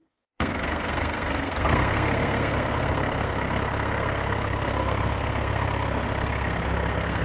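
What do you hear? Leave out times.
John Deere 2030's four-cylinder diesel engine running as the tractor drives off, its sound growing gradually fainter as it pulls away.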